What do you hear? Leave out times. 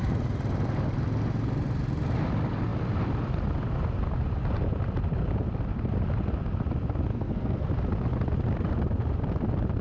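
Royal Enfield Classic 500's single-cylinder engine running steadily as the motorcycle travels at road speed, with wind rushing over the microphone.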